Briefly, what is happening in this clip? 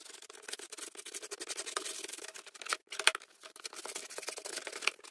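A toothbrush scrubbing rusty needle-nose pliers in a tub of liquid.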